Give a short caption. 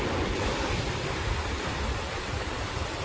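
Small waves breaking and washing up over the sand at the water's edge.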